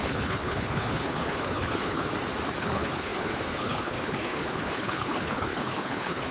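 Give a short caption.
Heavy monsoon rain pouring down steadily, a dense even hiss.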